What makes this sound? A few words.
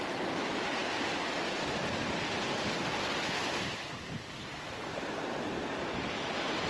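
waves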